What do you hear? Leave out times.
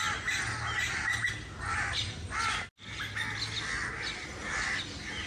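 Crows cawing again and again, among other bird calls.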